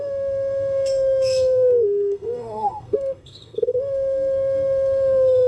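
Puter pelung (Barbary dove) cooing: two long, drawn-out coos, each held on one steady pitch for about two seconds and then dropping to a lower note, with short broken wavering notes between them. A brief high rasp sounds over the first coo.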